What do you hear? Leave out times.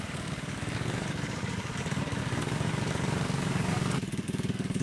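Small engine running and revving across several cut-together shots, with voices over it.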